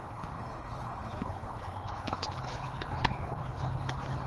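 Sharp pops of a tennis ball being struck by rackets and bouncing on a hard court, the loudest about three seconds in, over a steady low hum.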